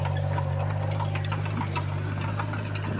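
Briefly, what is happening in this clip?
Small Komatsu bulldozer's diesel engine running steadily at a constant pitch, with scattered short clanks over it.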